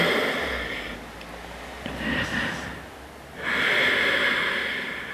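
A person's long audible breaths: a loud one at the start, a shorter, fainter one about two seconds in, and another long, loud one from nearly four seconds in.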